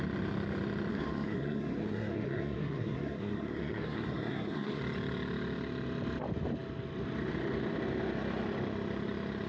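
Small motorcycle engine running steadily at cruising speed, with wind and road noise, dipping briefly about six seconds in.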